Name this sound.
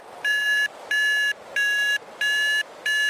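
variometer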